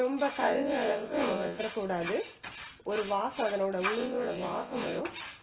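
Wooden spatula stirring dry urad dal in a nonstick frying pan, with the grains rattling and scraping against the pan as they dry-roast, and a person's voice sounding through most of it.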